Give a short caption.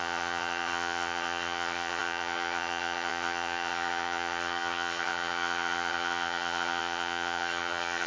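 Concrete pump truck's diesel engine running at a steady speed.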